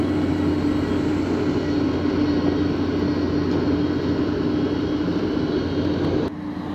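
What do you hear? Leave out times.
Huina RC wheel loader's electric motors and gearboxes whining steadily as it drives and moves its bucket.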